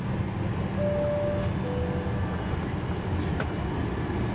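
Inside a Boeing 737-900ER cabin: the steady low rush of the cabin air, with a two-tone high-low chime about a second in.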